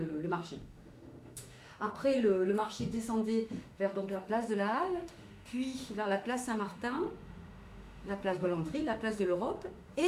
L'Aigle, France - Histoire du marché de l'Aigle
Histoire du marché de l'Aigle racontée au Cafisol.